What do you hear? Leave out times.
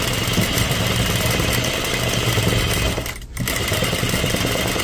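Sewing machine running steadily, stitching pinned lace appliqué onto dress fabric, in stretches broken by about six brief stops.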